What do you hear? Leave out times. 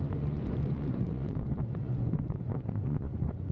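Motorcycle engine running steadily at road speed under heavy wind noise on the microphone.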